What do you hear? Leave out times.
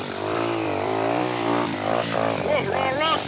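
Trail dirt bike engine running at low revs while the bike is ridden over loose rocks, with people yelling drawn-out 'whoa' calls over it.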